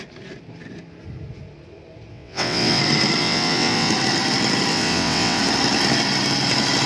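Hi-Winch 9500 lb electric winch motor switched on about two seconds in and running steadily, a high whine over the gear and cable-drum noise as the steel wire rope spools. A few light handling clicks come before it starts.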